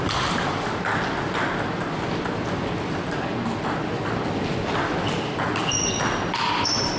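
A table tennis ball clicking sharply off the bats and table during rallies, a run of quick ticks, with a few short high squeaks about five and a half to six and a half seconds in.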